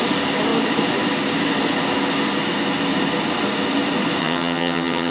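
SNCF BB 27300 electric locomotive standing powered up with its pantograph raised against the overhead wire: a steady hum with a few steady higher tones from its running equipment, unchanging throughout.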